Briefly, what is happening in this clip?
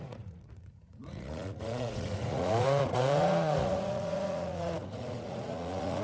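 Demolition derby compact cars' engines revving hard, their pitch surging up and down again and again as they push against one another with wheels spinning in the dirt.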